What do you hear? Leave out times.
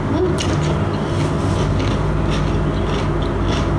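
Close-up chewing of raw carrot sticks, with crisp crunches repeating at an uneven pace over a steady chewing sound.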